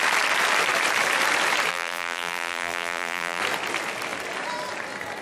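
Audience applauding in a large hall, the clapping loudest at first and dying away steadily to near quiet.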